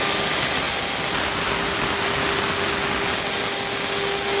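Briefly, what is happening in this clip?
CNC rotary die-board router spindle running at a steady high whine while its bit cuts into a curved plywood die board.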